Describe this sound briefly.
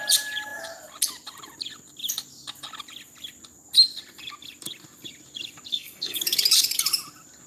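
Pet lovebirds chirping.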